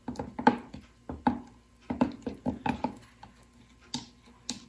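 A spoon stirring in a small glass jar of powdered gum arabic and water, giving irregular light taps and clicks against the glass, a few each second.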